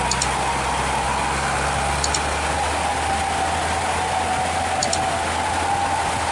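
Heavy truck engine running steadily as it climbs, under a constant hiss of heavy rain. Four short double clicks, a mouse-click sound, come at about two-second intervals.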